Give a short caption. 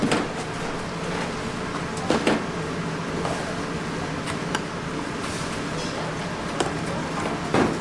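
Steady background hum and noise of a busy food stall, with scattered short knocks and clatters of cooking utensils.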